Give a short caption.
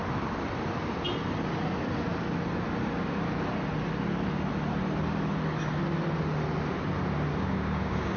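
City road traffic: a steady wash of passing cars and motorcycles.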